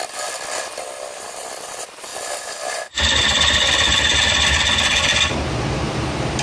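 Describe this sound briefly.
Wood lathe spinning a wet red oak bowl blank while a gouge cuts into its face, a steady rough cutting and scraping noise.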